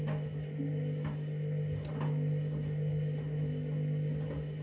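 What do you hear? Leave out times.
Front-loading washing machine running with a wet bath mat in the drum.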